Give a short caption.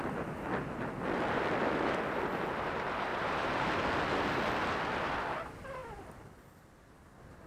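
Airflow buffeting an action camera's microphone in paraglider flight.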